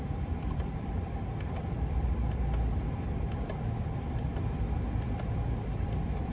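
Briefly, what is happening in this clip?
Steady low cabin hum of a parked Chevrolet Tahoe idling, its 5.3-litre V8 running at rest, with a few faint clicks from the steering-wheel buttons as the gauge-cluster pages are changed.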